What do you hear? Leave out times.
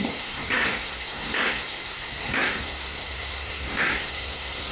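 Carrots and bell pepper sizzling in hot oil in a pan, a steady hiss, while a knife chops a zucchini on a cutting board.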